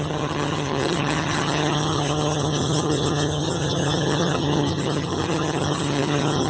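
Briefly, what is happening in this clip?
Mini buggy engine running under way, its revs climbing and falling back several times.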